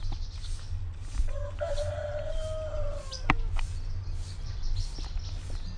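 A bundled-twig hand broom sweeping sandy ground in regular swishes, two or three a second. A rooster crows once, about a second in, and small birds chirp. There is one sharp tap a little past halfway, and a steady low rumble underneath throughout.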